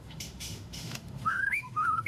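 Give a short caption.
White-rumped shama singing a long series of fast, varied phrases with short pauses between runs.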